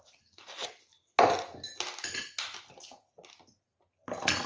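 Knocks and clatter as a thermos flask is picked up and handled at the table, the loudest a sharp knock about one and a half seconds in. Near the end a steady pour of coffee from the thermos into a plastic cup begins.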